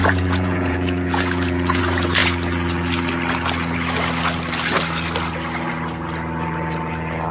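Water splashing and sloshing in a plastic paddling pool as a pig moves about in it, with scattered splashes over a continuous watery wash. A steady low hum runs underneath.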